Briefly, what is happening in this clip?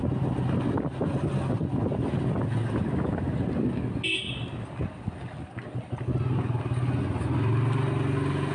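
Motorcycle engine running steadily while riding, with wind noise on the microphone.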